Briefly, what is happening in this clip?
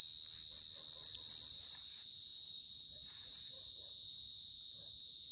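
A dế cơm cricket (Brachytrupes portentosus) singing.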